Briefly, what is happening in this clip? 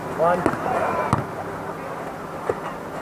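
A volleyball being hit by players during a rally.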